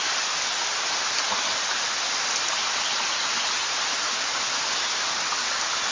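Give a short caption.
Steady rain falling: an even hiss.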